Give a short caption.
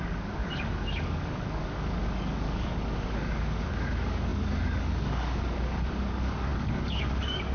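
Approaching express train, its locomotive and wheels on the rails making a low rumble that grows steadily louder.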